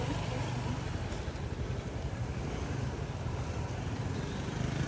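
Motor scooter engines running, a steady low drone under a general haze of background noise.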